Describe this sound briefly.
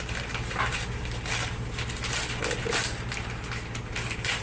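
Paper wrapping crinkling and rustling as it is unwrapped by hand, in faint, irregular crackles.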